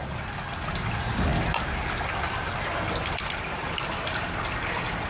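Wet trickling and squelching from the flesh of an opened freshwater mussel as fingers squeeze pearls out of it, with three sharp clicks in the middle.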